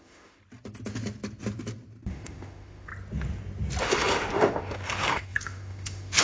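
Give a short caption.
Water sloshing and splashing as a gloved hand stirs a wire basket of metal nixie tube bases in a tank of soapy wash water.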